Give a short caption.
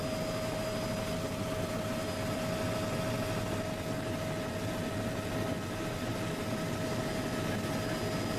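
Aircraft engine droning steadily, heard from inside the cabin during flight: an even low rumble with a constant whine.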